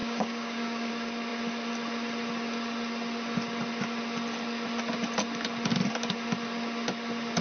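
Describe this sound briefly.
Scattered sharp clicks and small knocks of a screwdriver, screws and loose metal-and-wood strips being handled while a paper cutter's base is taken apart.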